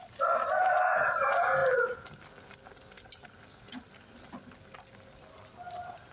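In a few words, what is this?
rooster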